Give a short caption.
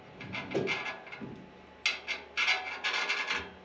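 Irregular clicks, knocks and scraping of a truck bed rack's crossbar being handled and fitted onto its uprights.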